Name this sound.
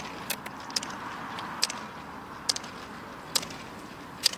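roller skis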